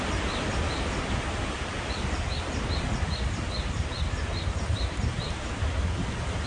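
Wind in the forest canopy, with leaves rustling and a low rumble of wind on the microphone. Over it a bird repeats a short high note two or three times a second, in runs.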